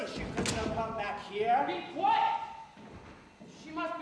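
A single sharp slam about half a second in, followed by voices calling out.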